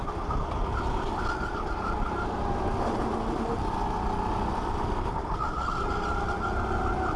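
Rental go-kart engine running hard at racing speed, its whine drifting up and down in pitch with the throttle, over a heavy low wind rumble on the onboard microphone.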